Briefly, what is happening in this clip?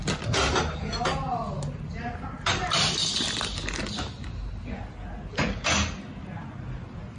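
Metal spoon clinking and tapping against a hotpot and dishes: a scattered series of sharp clicks and knocks, with some voices in the background.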